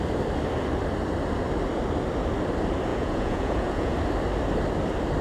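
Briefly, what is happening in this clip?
Steady rush of a flood-swollen river's fast current.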